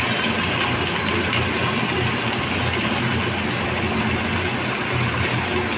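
Steady low hum with a hiss over it from the stove and the pot of keema and spinach cooking on it.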